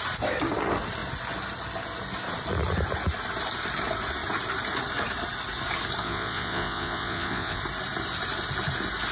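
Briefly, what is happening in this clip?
Kitchen tap running into a bowl in a stainless steel sink while raw chicken pieces are rinsed and rubbed by hand, with a few knocks along the way.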